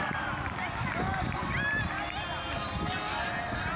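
Several voices of spectators and young players at a youth football match, calling and shouting over one another, with one high call about two seconds in.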